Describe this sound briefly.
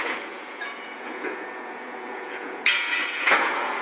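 Steel clanking as a crane's lifting clamp beam is set down and fastened onto a layer of steel rails, with about eight irregular metal knocks and the rails ringing between them.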